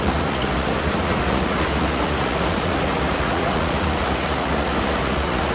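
Steady low drone of a pusher tug's diesel engine, with wind noise on the microphone. A single sharp knock sounds just before the end.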